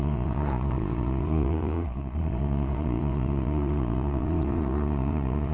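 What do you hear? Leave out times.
600cc motorcycle engine running under way.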